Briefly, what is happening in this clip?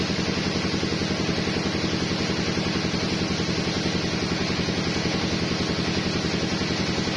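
Engine-driven rice threshing machine running steadily, its engine firing in a fast, even beat.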